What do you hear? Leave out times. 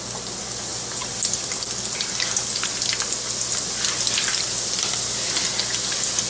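Donut holes of yeast dough frying in hot oil in a pan. A few scattered taps come first.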